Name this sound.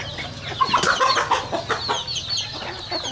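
chickens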